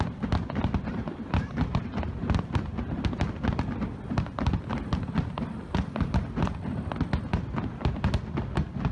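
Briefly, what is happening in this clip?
Fireworks finale barrage.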